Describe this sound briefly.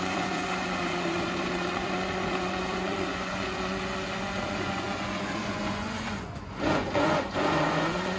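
High-power countertop blender blending a coconut milk smoothie.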